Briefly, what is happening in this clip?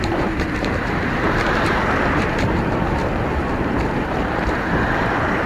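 Steady wind rush over the microphone of a camera on a moving bicycle, mixed with tyre noise on a wet road.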